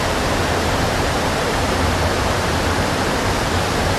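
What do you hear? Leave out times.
Waterfall pouring into a shallow creek in a narrow sandstone slot canyon: a loud, steady rush of water.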